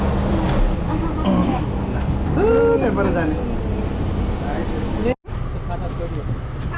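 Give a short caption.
Steady low engine rumble heard from inside a shuttle bus cabin.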